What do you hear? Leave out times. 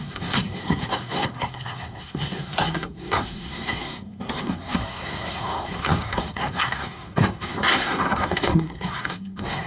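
Hands handling packaging and order materials: rustling and rubbing with frequent sharp clicks and taps, cut off abruptly several times.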